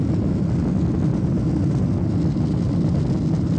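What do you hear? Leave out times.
Cabin noise inside a Boeing 737: the steady, low rumble of the jet engines and airframe as the airliner rolls along the runway.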